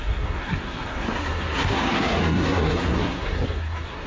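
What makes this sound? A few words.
sea waves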